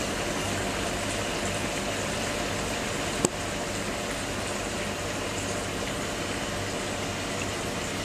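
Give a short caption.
Air-driven aquarium sponge filters bubbling steadily in the tank, with a steady low hum underneath.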